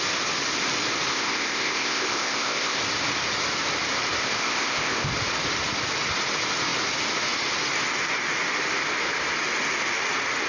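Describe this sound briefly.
Heavy rain falling steadily, an even hiss of falling water.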